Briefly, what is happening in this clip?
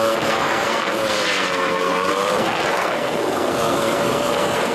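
A vehicle's engine running steadily while driving.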